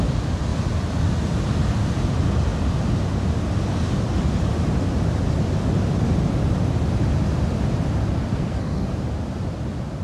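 Heavy ocean surf: a steady, even rush of noise that fades out over the last few seconds.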